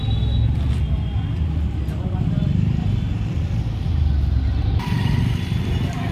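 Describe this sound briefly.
Busy street market ambience: a steady low rumble of road traffic and motorcycles under indistinct crowd chatter.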